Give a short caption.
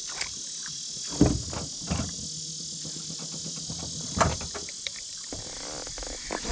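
Steady high-pitched chorus of insects, with a few sharp knocks.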